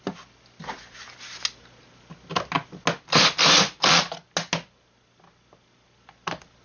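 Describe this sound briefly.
Plastic clicks and knocks as the grille and housing of a Holmes twin window fan are fitted back together.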